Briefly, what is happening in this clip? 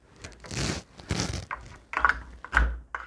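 Hand-fitted pins and plastic gun-fit jaws of a gun vise being handled: rustling scuffs.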